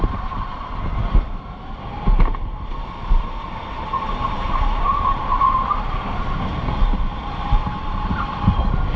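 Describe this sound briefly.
Electric go-kart motor whining: a steady high tone that sags and climbs in pitch as the kart slows and speeds up, over a low rumble, with occasional short knocks.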